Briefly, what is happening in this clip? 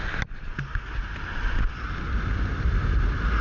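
Wind rushing over a helmet-mounted camera's microphone under an open parachute: a steady rush with low buffeting and a whistling tone.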